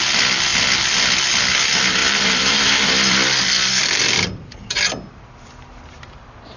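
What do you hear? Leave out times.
Milwaukee cordless 3/8-inch ratchet running steadily as it spins a nut down a bracket bolt.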